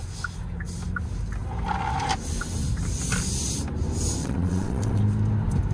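Hyundai Elantra N Line's 1.6-litre turbocharged four-cylinder engine and exhaust accelerating in sport mode, heard from inside the cabin: a low rumble that grows steadily louder in the second half.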